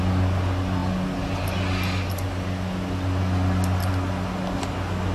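Steady low hum over an even hiss, with a few faint light ticks.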